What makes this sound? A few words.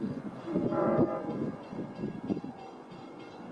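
train horn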